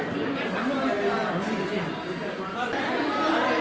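Several people talking at once: overlapping chatter of voices in a crowded room.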